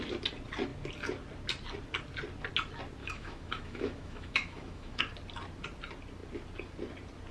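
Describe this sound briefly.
Close-up sound of a person biting and chewing fried chicken: irregular crunches of the breading and wet mouth sounds.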